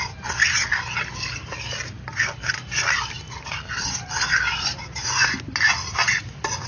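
Steel spoon scraping and clinking against metal cookware in irregular short strokes, then a hand rubbing around the inside of a steel wok near the end.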